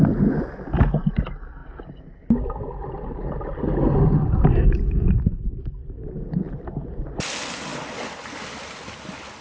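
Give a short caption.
Water sloshing and splashing close up as swimming elephants churn the pool around the camera. The sound comes in irregular, muffled surges.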